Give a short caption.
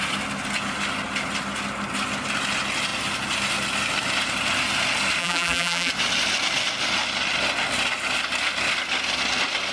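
John Deere 5420 tractor's diesel engine running steadily under load, driving a Vigolo TST-250 mulcher rotor.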